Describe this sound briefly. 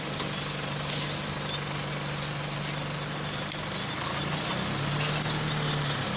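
A vehicle engine idling steadily, with a colony of weaver birds chattering in many quick, high chirps over it.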